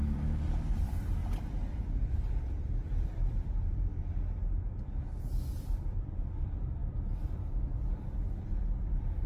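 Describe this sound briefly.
Car engine and road rumble heard from inside the cabin while driving.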